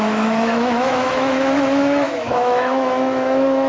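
Motorcycle-engined Mini racing car accelerating hard, its high-revving engine note climbing steadily. About two and a half seconds in the note breaks and drops briefly as it changes up a gear, then climbs again.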